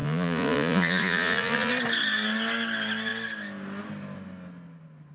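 A car engine revving up and holding high revs while the tyres squeal in a slide. The squeal fades away over the last couple of seconds.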